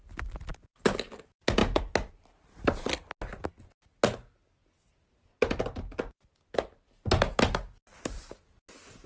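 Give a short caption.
Fidget toys being handled and set down by hand: irregular clusters of thunks, knocks and taps with short quiet gaps between them.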